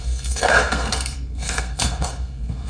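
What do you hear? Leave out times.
A deck of tarot cards shuffled by hand: a quick, uneven run of card flicks and slaps.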